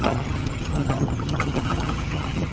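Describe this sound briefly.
Mountain bike rolling along a dirt forest trail: steady tyre rumble over the ground, with wind buffeting the microphone and scattered clicks and rattles from the bike.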